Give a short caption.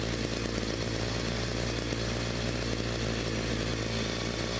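Ford 1710 tractor's three-cylinder diesel engine running steadily under load while its forks move a heavy wooden hunting blind, its engine speed stepping up and down a few times.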